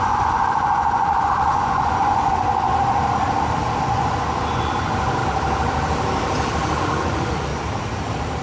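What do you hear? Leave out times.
Steady low background rumble.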